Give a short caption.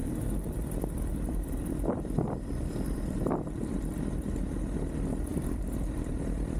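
Honda CBR1000RR Fireblade's inline-four engine running as the motorcycle is ridden slowly, heard from an onboard camera as a heavy, steady rumble.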